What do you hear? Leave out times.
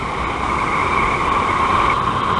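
Airflow rushing over the camera's microphone in paraglider flight.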